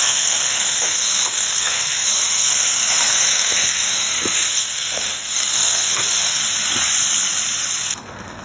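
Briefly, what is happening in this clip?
Mushrooms, carrots and capsicum stir-frying in oil in a pan, with a loud, steady sizzle.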